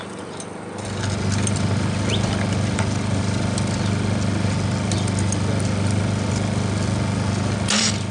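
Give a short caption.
Compound bow shot.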